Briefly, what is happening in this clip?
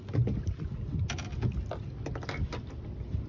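Water splashing and slapping against the side of a small fishing boat as a hooked snook thrashes at the surface and is landed, with wind on the microphone as a low rumble. Scattered sharp knocks and clicks run throughout.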